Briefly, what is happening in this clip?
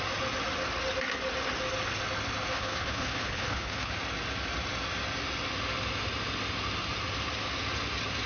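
Dry carpet cleaning machine's electric motor running steadily as its brush head works across the carpet, an even hum.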